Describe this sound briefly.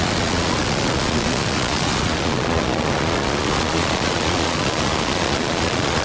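Steady rushing of water, as of a fast creek in the canyon below.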